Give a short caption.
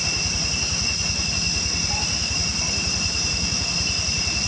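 Steady chorus of night insects, a continuous high-pitched trill at two pitches, over a low steady hum.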